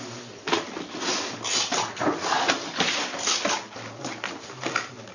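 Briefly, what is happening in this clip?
Hand-packing noise: triangular paper-and-foil crackers rustling and clicking as they are dropped into cardboard boxes, with boxes slid and tapped on a concrete floor, in an irregular run of short scrapes and taps.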